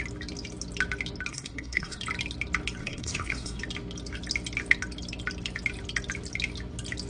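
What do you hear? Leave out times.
Water trickling and dripping in a turtle tank: a fast, irregular patter of small drops that never lets up, over a steady low hum.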